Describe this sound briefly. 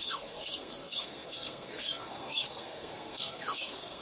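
Nestling birds in the nest cheeping.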